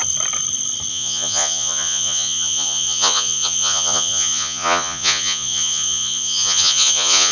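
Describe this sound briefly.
Insects chirring steadily at a high pitch.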